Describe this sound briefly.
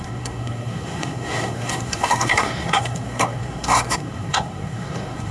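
Metal pick scraping and clicking against a steel cotter pin and castle nut on a Toyota Prius outer tie rod end as the pin is bent straight and worked out, in a string of sharp irregular clicks. A low steady hum runs underneath.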